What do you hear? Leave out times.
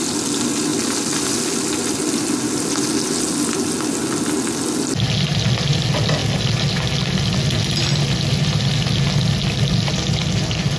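Small whole fish frying in hot oil in an aluminium kadhai: a steady sizzle with crackling spatters.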